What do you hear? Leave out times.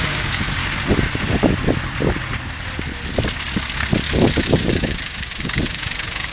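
Ursus C-360 tractor's four-cylinder diesel engine running steadily under load while pulling a cultivator through wet soil.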